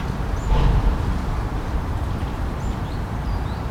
Berlin Bürknerstr., backyard window - wind roar in distant birches
a nice breeze creates an impressive roar in the birches 100m away, mixing with the diffuse sound of distant traffic
(SD702, MKH8020)